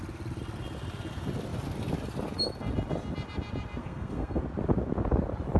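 Road noise and engine rumble from a moving vehicle, with wind buffeting the microphone more strongly in the last second or so.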